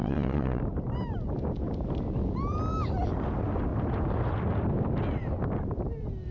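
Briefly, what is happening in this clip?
Wind buffeting an action camera's microphone in a tandem paraglider's flight, with a person's short high-pitched excited cries rising and falling several times, the last one lower.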